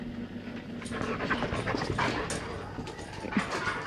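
A dog panting in quick breaths close by, louder from about a second in.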